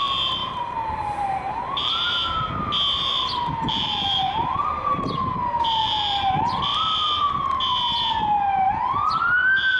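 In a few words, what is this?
siren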